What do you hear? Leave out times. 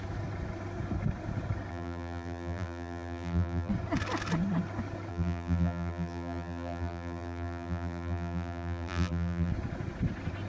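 A steady low hum under faint voices, with three short sharp clicks spread through it.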